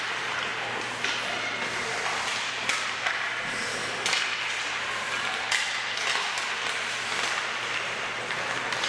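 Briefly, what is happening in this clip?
Ice hockey play on a rink.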